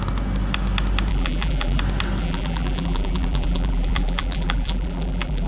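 Nubwo NMB-010 silent wireless mouse buttons pressed repeatedly close to a microphone: faint, muted clicks, a few a second at an uneven pace. The silent switches damp the usual click to a soft tick, over a low steady hum.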